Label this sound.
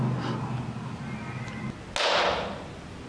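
impacts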